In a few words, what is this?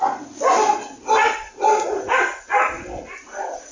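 dog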